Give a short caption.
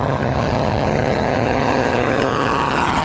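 A large radio-control model MiG-3 flying overhead on its 50 cc gasoline engine, the engine and propeller running steadily. The pitch rises and falls several times as the plane passes and the throttle changes.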